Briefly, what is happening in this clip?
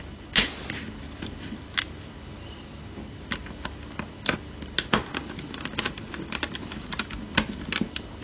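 Small screwdriver working a screw in a netbook's metal frame.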